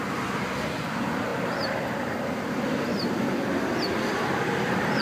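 A small songbird repeating a short, high, falling chirp about once a second, six or so times, over faint steady background noise.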